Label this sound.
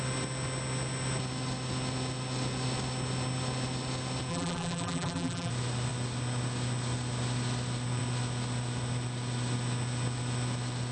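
model plane motor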